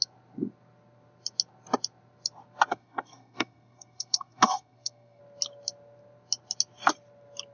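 Computer mouse buttons clicking at an irregular pace, about twenty short, sharp clicks in all, over a faint steady hum.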